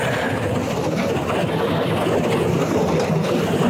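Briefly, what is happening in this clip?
Homemade ATV with steel-drum wheels driving through deep snow, its small air-cooled engine running steadily under load and growing a little louder.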